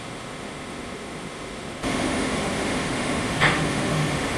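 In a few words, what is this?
recorder hiss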